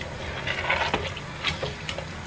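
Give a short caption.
Wooden spoon stirring ground beef and diced vegetables in a metal pressure cooker pot.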